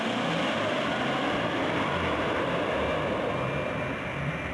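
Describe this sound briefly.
Jet engines of a twin-engine airliner that has just flown low overhead with its gear down, their roar fading as it moves away.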